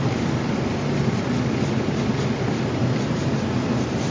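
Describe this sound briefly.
Pencil scratching faintly on drawing paper in short sketching strokes.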